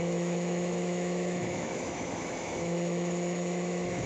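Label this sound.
angle grinder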